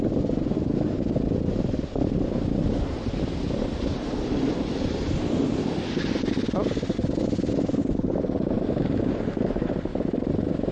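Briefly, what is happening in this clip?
Wind buffeting the microphone and a snowboard sliding downhill over the snow, a continuous low rumble with crackle from the board on the snow.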